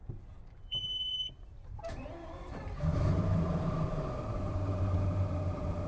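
Bass boat's outboard motor being started: the key-on warning horn beeps once for about half a second, then the engine turns over and starts about one and a half seconds in and runs at a steady idle.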